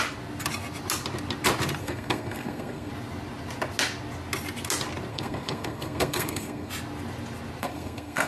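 Ink cartridges being unlatched and pulled out of an Epson WorkForce WF-2850 printer's print head carriage: sharp plastic clicks and taps, about ten, spaced irregularly.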